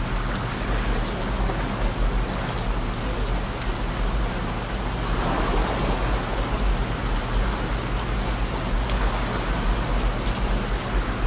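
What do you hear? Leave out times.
Steady rain falling, with low steady tones underneath it: the track's layered frequencies and binaural beat, including 55 Hz, 117 Hz and 221 Hz. The rain swells softly a couple of times.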